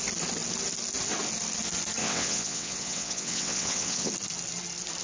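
Heavy tropical downpour: a dense, steady hiss of rain pelting a swimming pool's surface, with water pouring off the roof edge. A few sharper splashes stand out, the loudest about 1 and 2 seconds in.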